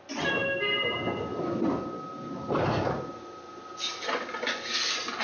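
Seibu 2000 series train's sliding passenger doors opening at a stop, just after the 'doors opening' announcement: a sudden rush of sound a moment in, then a few knocks and short bursts of hiss near the end.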